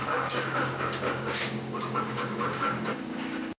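A husky panting quickly, a few breaths a second, cutting off suddenly near the end.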